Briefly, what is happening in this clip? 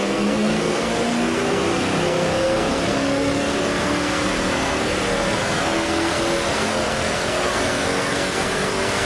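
Ford 427 Windsor stroker V8 (351 Windsor-based, Holley-carbureted) making a wide-open-throttle sweep pull on an engine dynamometer.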